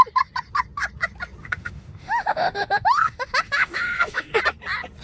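A young child laughing hard: a quick run of short, high-pitched laughs, then longer wavering whoops of laughter.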